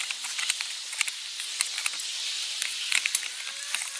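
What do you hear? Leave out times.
Rapid small clicks and rattles of a round halogen auxiliary lamp's lens-and-reflector unit being handled and pressed into its plastic housing, over a steady hiss.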